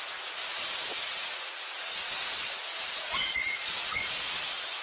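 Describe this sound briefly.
Heavy downpour: a loud, steady, dense hiss of rain.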